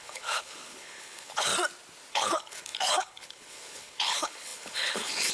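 A girl coughing in several short, harsh fits about a second apart, then breathing raggedly near the end; the coughing of a girl sick with the disease.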